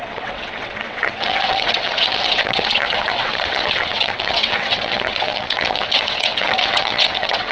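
Dense crackling made of many quick, irregular clicks, starting about a second in and continuing without a break.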